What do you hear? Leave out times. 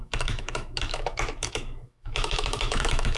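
Computer keyboard being typed on: rapid keystrokes in bursts, with brief pauses between them.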